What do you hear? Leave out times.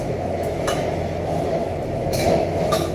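Stainless steel ladle, bowls and thali clinking as food is served out, with sharp clinks scattered through. Under them runs a steady background hum.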